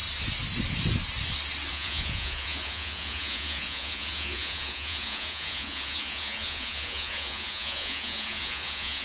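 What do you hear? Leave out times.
Steady high-pitched chirring of insects.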